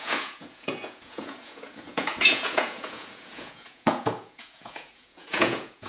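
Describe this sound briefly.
Irregular clattering and knocking of small hard objects, with some rustling, as a box of old model-railway odds and ends is rummaged and shifted by hand.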